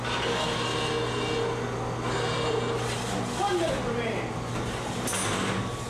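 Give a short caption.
Small electric drive motors of two beetleweight combat robots running as they drive and shove against each other.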